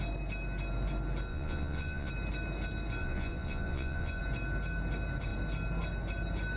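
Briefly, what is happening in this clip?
GE 44-ton diesel-electric switcher locomotive heard from inside its cab while rolling slowly: a steady diesel engine rumble with a few constant high whining tones over it.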